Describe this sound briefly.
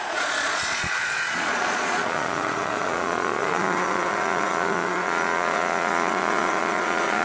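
Toyan FS-V800 miniature nitro V8 engine being spun by its starter and catching.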